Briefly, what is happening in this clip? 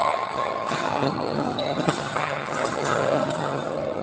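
Overlapping voices of players and spectators talking and calling out in a large, echoing sports hall, with volleyballs bouncing on the floor. A whistle sounds briefly a few times.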